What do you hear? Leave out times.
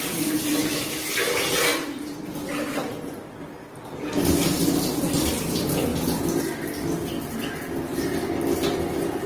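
Kitchen tap running, likely filling or rinsing a vessel in the sink.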